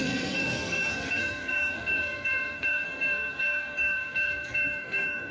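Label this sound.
train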